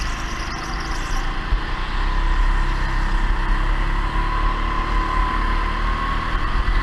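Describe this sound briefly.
Go-kart running on track: a loud steady drone whose pitch rises and falls as it speeds up and slows.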